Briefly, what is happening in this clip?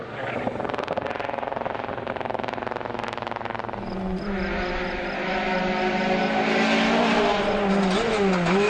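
Rally car engines at full stage pace, their pitch repeatedly dropping under braking and climbing again through the gears.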